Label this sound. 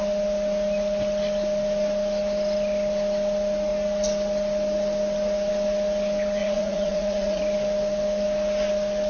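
bird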